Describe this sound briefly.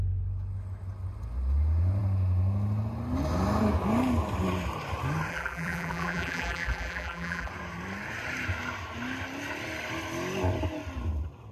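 BMW F90 M5's twin-turbo V8 on its stock exhaust: a rev that rises and falls.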